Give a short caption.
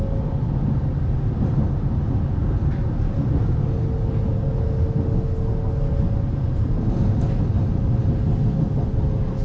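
Dalian Metro Line 12 train running, heard from inside the passenger car: a steady low rumble of wheels on rail with a faint whine that drifts slowly up and down in pitch.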